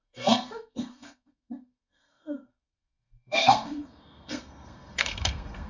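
A person retching and coughing while crouched over a toilet, in a string of short gags, the loudest about halfway through.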